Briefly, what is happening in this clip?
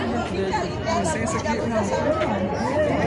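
Several people talking at once in the background: the chatter of a small crowd of visitors, no single voice standing out.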